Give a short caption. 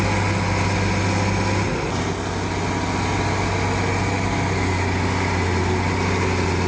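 Shantui DH17C2 bulldozer's diesel engine running steadily while the dozer works, with a heavy low drone.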